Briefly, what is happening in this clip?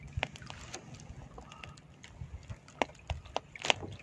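Embers in a coconut-shell fire crackling and popping as squid grills over them: irregular sharp pops and snaps, a few louder ones, over a low steady rumble.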